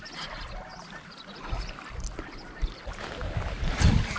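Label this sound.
wind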